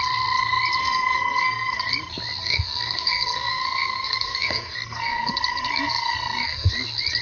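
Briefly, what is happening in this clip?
A dense chorus of several frog species calling together. The loudest is a long, steady whirring trill, the call of the banded rubber frog, repeated over and over, with shorter rising calls from other frogs underneath.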